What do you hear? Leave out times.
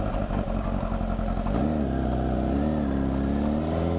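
A motorcycle engine running steadily while riding.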